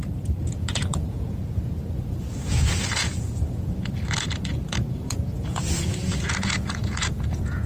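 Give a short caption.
A domestic cat eating dry kibble: irregular crisp crunches and clicks as it bites and chews the pellets, over a low steady rumble.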